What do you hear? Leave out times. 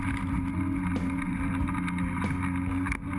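Kobalt 40V Max cordless electric lawn mower running, its motor and blade giving a steady hum as it cuts long grass.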